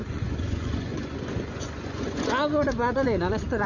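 Motorcycle engine running steadily under the rider on a rough dirt road, a low hum throughout, with a man's voice calling out over it from about halfway through.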